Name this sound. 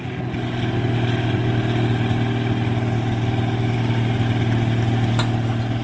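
tractor engine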